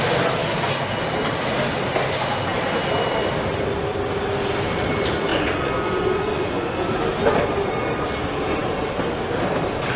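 Steady rolling mechanical rumble with a thin squealing tone and a few sharp clanks, from an airliner being towed on its wheels by an aircraft tug across a hangar floor.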